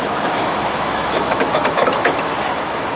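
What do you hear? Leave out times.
A new brake rotor being fitted onto the rear wheel hub of a 2006 Subaru Forester.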